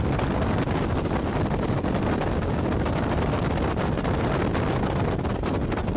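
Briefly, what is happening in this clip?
Steady wind rush buffeting the microphone on a Suzuki V-Strom motorcycle cruising at road speed, with the bike's engine and road noise blended underneath.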